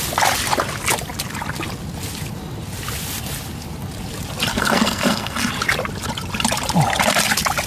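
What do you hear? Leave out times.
Hands digging and groping in wet mud and muddy water: repeated squelches, slaps and sloshing, with fish flapping in the shallow mud.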